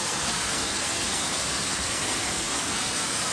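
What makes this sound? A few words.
waterfall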